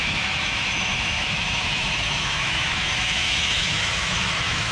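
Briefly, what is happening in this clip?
Airbus A320 jet engines running at taxi power.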